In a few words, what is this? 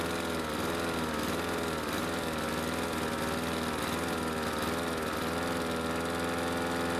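lawn mower engine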